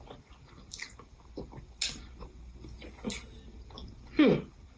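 Mouth sounds of a person chewing a mouthful of fufu with egusi soup: soft, wet smacks and clicks about a second apart. Near the end comes a short hum that falls in pitch.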